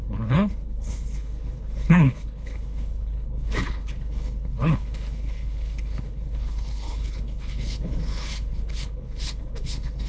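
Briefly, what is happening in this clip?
A man chewing a bite of crispy fried chicken, the coating crackling and crunching in small clicks.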